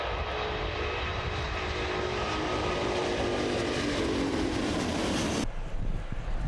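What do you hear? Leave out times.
Airbus A380 jet engines passing low overhead on climb-out.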